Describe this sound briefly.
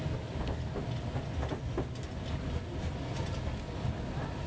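A tram running along its track, heard from inside the car: a steady low rumble, scattered clacks from the wheels on the rails, and a steady whining tone.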